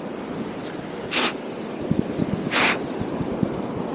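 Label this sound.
surf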